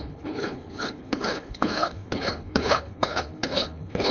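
Steel ladle scraping the bottom of a kadhai in repeated rasping strokes, two or three a second, working loose fried eggs that have stuck to the pan.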